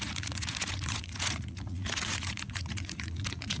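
Cellophane wrapping on a packaged paper lantern crinkling as it is handled, a dense run of crackles that starts suddenly and keeps going, over a steady low hum.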